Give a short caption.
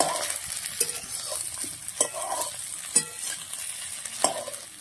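Spiny gourd pieces sizzling as they fry in a metal wok, with a metal spatula scraping and clicking against the pan as they are stirred.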